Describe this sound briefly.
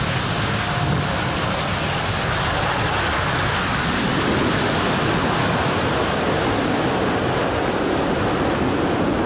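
Four-engine jet noise of an Airbus A380 landing.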